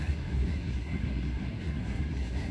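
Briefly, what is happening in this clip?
Heavy iron ore pellet train's open gondola wagons rolling past close by: a steady low rumble of steel wheels on rail, with faint high steady tones from the wheels above it.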